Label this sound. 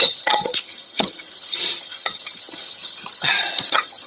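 knocks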